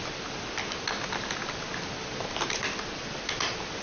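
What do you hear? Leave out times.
Computer keyboard keystrokes: an irregular scatter of key presses with short pauses between them, over a steady background hiss.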